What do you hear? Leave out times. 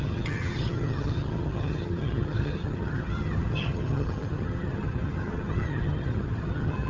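Birds, crows among them, calling again and again outdoors, short arched calls scattered through, over a steady low rumble.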